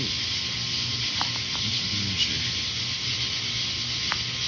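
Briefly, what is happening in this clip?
A steady high-pitched outdoor hiss on a stormy night.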